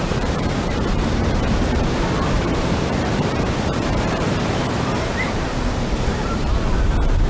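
Ocean surf breaking on a sandy beach, a steady rush of waves, with wind buffeting the microphone that grows stronger near the end.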